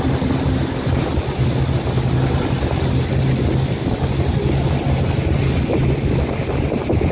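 Jet ski engine running with a steady low hum out on the water, heard from the shore under wind noise on the microphone and small waves washing in.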